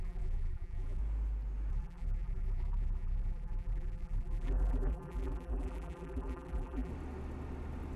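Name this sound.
truck engine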